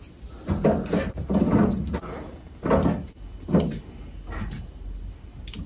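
Soft taps and light clatters of asparagus spears being set into a wire mesh air fryer basket with tongs: a handful of short knocks about a second apart, fading to fainter ones near the end.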